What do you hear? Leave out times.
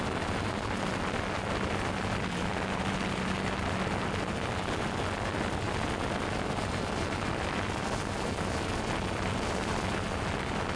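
Vehicle engine running at a steady speed while driving, with tyre rumble and wind on the microphone.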